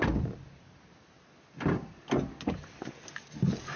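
A person climbing into a car's driver seat through the open door: a sharp knock just after the start, a short quiet, then a run of thumps and knocks from about two seconds in as she settles into the seat.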